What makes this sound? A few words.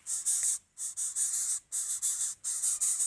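coucal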